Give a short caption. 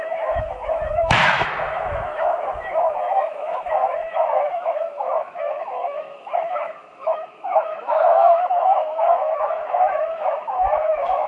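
A pack of beagles baying continuously as they run a rabbit.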